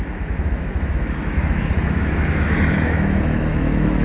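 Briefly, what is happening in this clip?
A Honda Verza motorcycle's engine runs steadily while it is ridden along a street, under wind on the microphone, with other traffic swelling past several times. The owner says the bike runs on thick Mesran B diesel engine oil, which he says makes it sound smooth.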